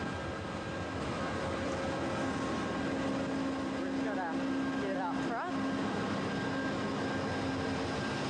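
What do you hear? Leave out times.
VIA Rail GE P42DC diesel locomotive running while the train stands at the platform.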